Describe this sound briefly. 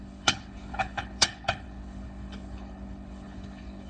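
Sharp metallic clinks and knocks from handling a restored cast-iron charcoal iron and its metal handle and lid, about eight in all.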